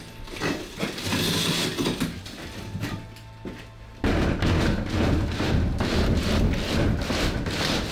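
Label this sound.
glass door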